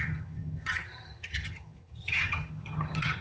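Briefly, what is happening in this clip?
Two hen's eggs being cracked open with a steel spoon over a glass bowl.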